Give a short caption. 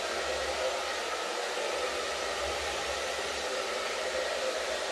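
Handheld hair dryer blowing steadily, used to push wet acrylic paint across a canvas in a Dutch pour.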